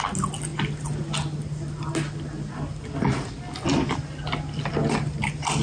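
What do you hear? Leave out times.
A person chewing a mouthful of sushi roll, with many small, irregular wet clicks and bites from the mouth. A steady low hum runs underneath.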